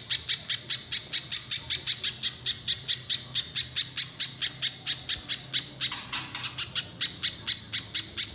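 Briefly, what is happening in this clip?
Little spiderhunter singing.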